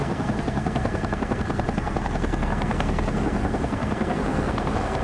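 Helicopter in flight: the steady, rapid beat of its rotor blades.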